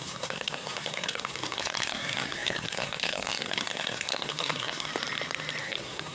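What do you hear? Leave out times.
Raindrops pattering irregularly on a surface close to the microphone, as scattered sharp ticks and crackles over a steady low hum.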